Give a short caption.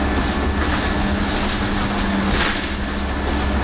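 Diesel engine of a Leyland Olympian 11m double-decker bus pulling along, heard from inside the bus.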